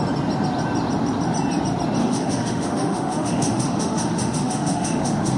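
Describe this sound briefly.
Downy woodpecker chick begging for food from its nest hole with incessant, very high peeps.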